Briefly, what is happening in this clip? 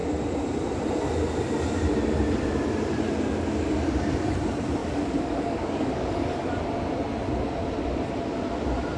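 Brasília Metro electric train running, a steady rumble of wheels on rails with a steady high whine over it.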